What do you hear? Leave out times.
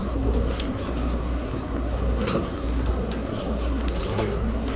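Close-miked chewing of a White Castle slider: wet mouth clicks and smacks scattered throughout, over a steady low hum.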